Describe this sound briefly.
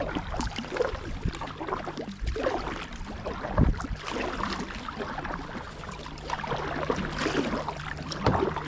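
Double-bladed kayak paddle dipping into calm stream water, stroke after stroke, with irregular splashes and water dripping off the blades.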